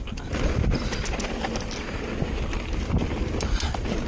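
Mountain bike running fast down a dirt singletrack: tyres rolling on dirt with irregular rattles and knocks from the bike over bumps, a heavy thud about a second in and the loudest one just past three seconds, then a few sharp clicks.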